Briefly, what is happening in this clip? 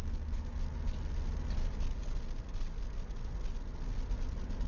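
Classic car driving along a road, heard from inside the cabin: a steady, loud low rumble of engine and road noise.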